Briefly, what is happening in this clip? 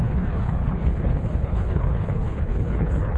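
Airplane flying overhead, heard as a steady low rumble of engine noise.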